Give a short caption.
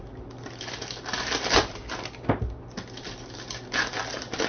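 Hands opening a Panini Contenders football card box on a table.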